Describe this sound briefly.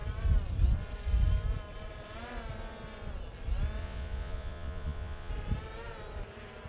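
Small quadcopter drone buzzing steadily, its pitch rising and falling as the propellers speed up and slow down while it manoeuvres.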